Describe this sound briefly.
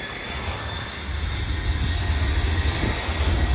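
Boeing 737-800 jet engines spooling up to takeoff power: a rising fan whine.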